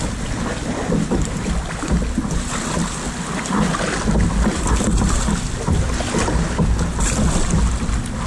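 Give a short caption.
Wind buffeting the microphone in gusts, over water sloshing around a sea kayak.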